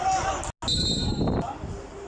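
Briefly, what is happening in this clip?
Outdoor football-pitch ambience with faint voices of players.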